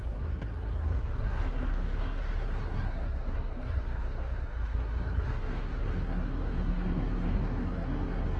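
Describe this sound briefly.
Towboat's engine running steadily under load while pulling a large boat on a tow line.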